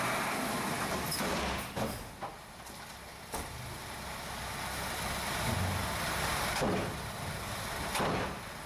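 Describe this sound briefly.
Dump truck's diesel engine running steadily under load while the hydraulic hoist raises the bed to tip out a load of soil.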